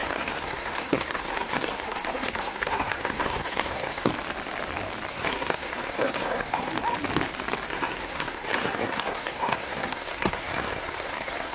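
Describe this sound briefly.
Steady light rain pattering on open umbrellas, with faint, indistinct voices murmuring among the crowd.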